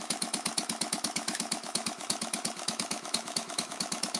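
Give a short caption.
A small hand-built model Centaur engine running steadily, with a fast, even train of sharp firing beats.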